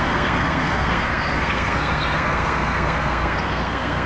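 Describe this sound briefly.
A vehicle engine idling with a steady low hum.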